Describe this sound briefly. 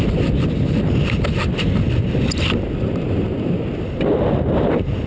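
Heavy wind buffeting an action camera's microphone, a dense low rumble.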